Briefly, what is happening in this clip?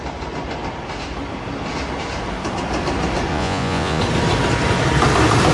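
JR Freight EF210 electric locomotive hauling a container freight train, approaching and passing, steadily growing louder.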